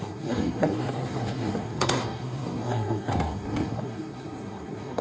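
Hand-cranked tabletop printing press rolling its bed and felt blanket through the steel rollers, a steady low mechanical rumble with a few light knocks along the way.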